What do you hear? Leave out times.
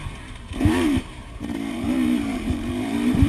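Off-road motorcycle engine revving up and down constantly as it is ridden hard along a rough trail.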